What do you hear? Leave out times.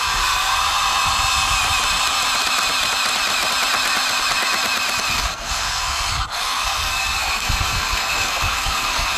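Small electric motors and gearboxes of radio-controlled construction models whining steadily, like a power drill.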